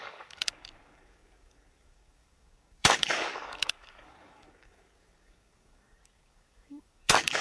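Ruger Wrangler .22 LR single-action revolver firing two shots about four seconds apart, each cracking out with a short fading echo and followed by a couple of quick sharp clicks. The tail of a shot fired just before fades away at the start.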